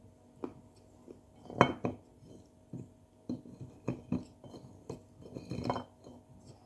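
Dry edible clay being crumbled between the fingers, with bits clicking and tapping onto a dish: a scatter of sharp crackles, loudest about one and a half seconds in and again about five and a half seconds in.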